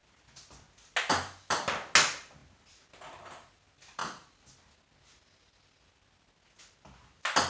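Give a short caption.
Table tennis ball being served with underspin.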